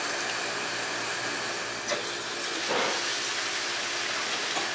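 Dielectric oil flushing on a die-sinking EDM machine: a steady hiss of fluid jetting up through the hole in the hardened steel part, with a couple of faint knocks around the middle.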